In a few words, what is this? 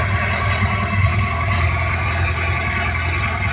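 motorcycle engine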